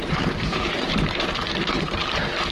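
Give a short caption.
Mountain bike riding fast down a dirt forest trail: tyres rolling over dirt, rocks and roots, with the bike rattling in many sharp clicks and wind buffeting the handlebar camera's microphone.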